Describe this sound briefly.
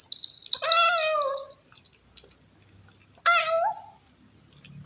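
A kitten eating chicken liver, the two small bells on its collar jingling as it chews and tugs at the food.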